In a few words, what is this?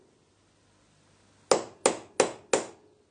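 hammer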